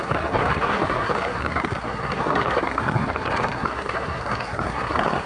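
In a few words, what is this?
freight train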